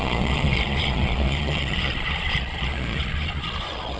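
Strong wind buffeting the microphone in a steady low rumble, with waves washing onto the beach.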